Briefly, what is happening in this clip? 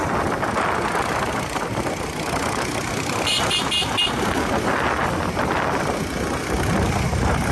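Motorcycle riding noise, engine and wind on the microphone.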